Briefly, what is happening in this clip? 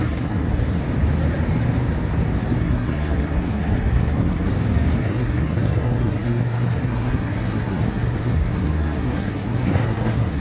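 Steady rumble of city street noise, traffic-like with a low hum.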